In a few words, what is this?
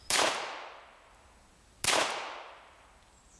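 pistol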